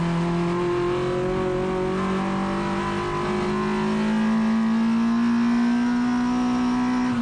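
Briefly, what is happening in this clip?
Peugeot 106 Rally's four-cylinder engine under hard acceleration, heard from inside the stripped cabin. The revs climb in each gear and fall sharply at each gear change, about half a dozen times.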